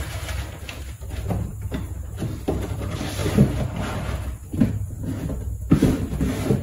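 Connecting rods and their cardboard box handled on a workbench: quiet rustling with a few light knocks, the sharpest about five and a half seconds in.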